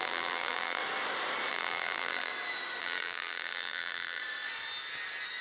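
Circular saw on an aluminium guide rail cutting through a small one-by board: a steady high whine with the rasp of the blade in the wood, which drops off sharply near the end as the cut finishes.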